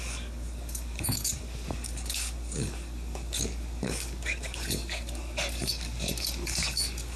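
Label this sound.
dog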